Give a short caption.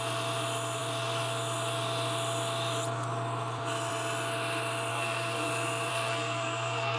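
A milling machine spindle runs steadily as an end mill cuts a flute in a brass part.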